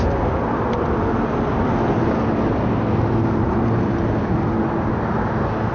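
Outdoor road ambience while cycling: a steady low rumble of road traffic and wind on the microphone, with the faint hum of a vehicle engine in the middle and a few small clicks.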